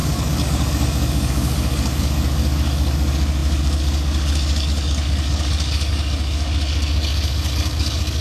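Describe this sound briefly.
GE GEU-40 diesel-electric locomotive pulling a train away.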